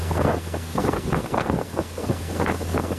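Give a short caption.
A 34 Luhrs boat's engines running steadily under way at speed, a constant low drone.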